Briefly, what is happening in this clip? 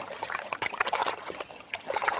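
A dog wading through shallow water, its legs splashing in a steady run of quick, irregular splashes.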